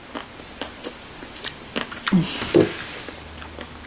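A person chewing a mouthful of ice cream with chocolate pieces, with small wet mouth clicks spread through it. There is a brief low hum a little past halfway, then a louder sharp click.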